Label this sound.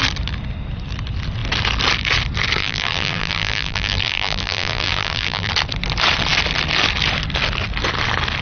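plastic packaging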